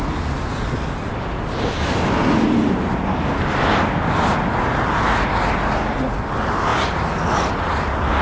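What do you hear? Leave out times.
Continuous outdoor road noise: a steady low rolling rumble with cars passing.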